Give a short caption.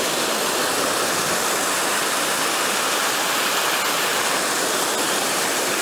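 River water pouring steadily over a low dam's spillway and rushing white over rocks below, a loud continuous rush of water.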